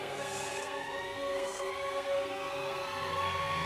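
Suspense film score: a sustained drone of several layered tones, all slowly rising in pitch as tension builds.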